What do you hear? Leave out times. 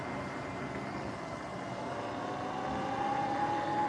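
Sur-Ron X electric dirt bike running, its motor and chain drive whining, with tyre and wind noise underneath; the chain is freshly fitted.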